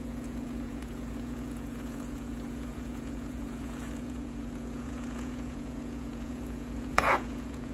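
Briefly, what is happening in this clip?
Yellow rice with steak pieces being stirred and turned in a pan with a slotted spatula, with a faint sizzle over a steady low hum.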